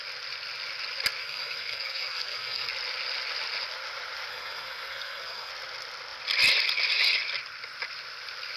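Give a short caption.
A bicycle rolls along a paved path with a steady hiss of tyre and rolling noise, broken by a few light clicks and rattles.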